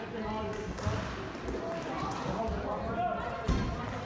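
Inline hockey game in an echoing hall: players' and bench voices calling out over scattered knocks of sticks and puck on the rink floor, with a sharp knock near the end.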